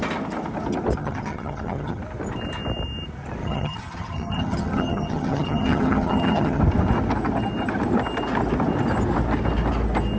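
Reversing alarm on heavy machinery: a high beep begins about two and a half seconds in, one longer tone and then short beeps about one and a half a second. Heavy diesel engine noise runs underneath and grows louder partway through.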